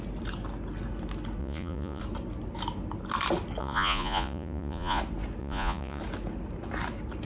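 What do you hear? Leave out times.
Close-up chewing of crispy chicharon pork cracklings: a string of sharp crunches.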